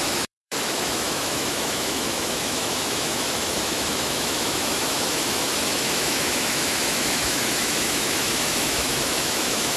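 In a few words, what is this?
waterfall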